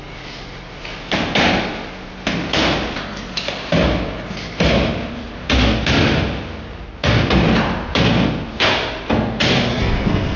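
Irregular knocks and thuds, about a dozen over several seconds, from the aluminium frame of a glass partition being worked into place overhead by hand.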